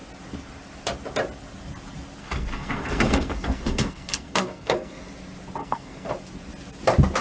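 Handling noise from fitting a plastic case fan into a steel PC case: irregular knocks, clicks and rattles, busiest from about two and a half to four and a half seconds in and again near the end.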